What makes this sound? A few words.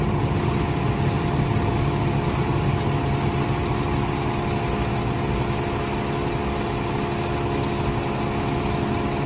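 truck engine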